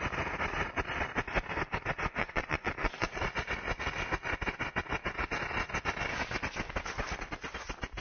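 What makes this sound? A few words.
firework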